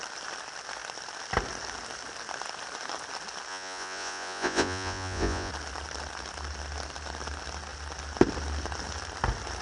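Distant aerial fireworks with a steady crackling, rain-like hiss from crackling star bursts, broken by about five sharp bangs of bursting shells. A low rumble comes in about four and a half seconds in.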